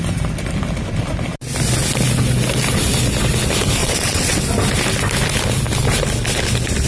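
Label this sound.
breadcrumbs pouring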